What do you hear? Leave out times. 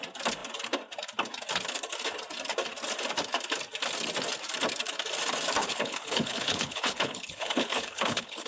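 Hailstones pelting the glass and the shell around the camera in a heavy hailstorm: a dense, continuous clatter of sharp, irregular hits.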